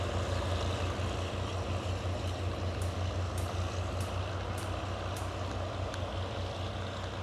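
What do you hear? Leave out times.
GEK-class diesel-electric locomotive hauling a passenger train away from the station.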